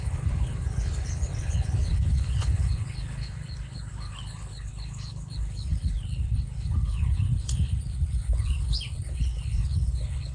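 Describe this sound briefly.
Outdoor birdsong: small birds chirping and trilling repeatedly over a steady low rumble.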